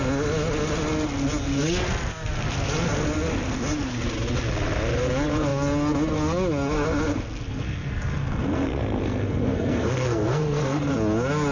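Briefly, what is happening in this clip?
KTM 250 SX single-cylinder two-stroke motocross engine at full throttle, its pitch rising and falling over and over as it revs out, shifts and comes off the throttle for corners and jumps.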